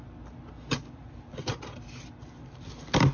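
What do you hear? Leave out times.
Cardboard shipping box being opened and unpacked by hand: packing tape picked at and slit, flaps and packaging handled, with scraping, rustling and scattered sharp clicks and knocks.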